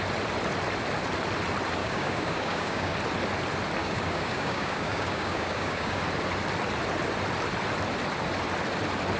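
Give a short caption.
River rapids: a steady, even rush of water.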